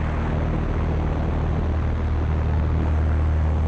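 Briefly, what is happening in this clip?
Steady drone of the jump plane's propeller engine mixed with air rushing past the open door.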